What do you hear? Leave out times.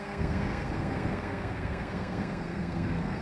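Quadcopter's electric motors and propellers buzzing, heard from the camera on board.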